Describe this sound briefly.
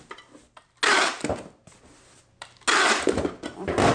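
Kraft packing paper crinkling and rustling as it is tucked around items in a cardboard shipping box.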